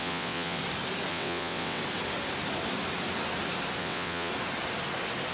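Artificial waterfall pouring down a rock face into a pool, a steady, loud rush of falling water.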